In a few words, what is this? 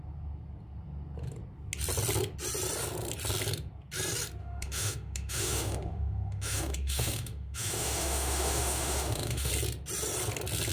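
toy motor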